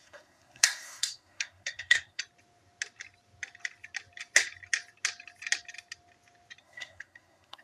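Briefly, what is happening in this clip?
Small clicks, taps and rustles of plastic model train coaches being handled and set down on a tabletop.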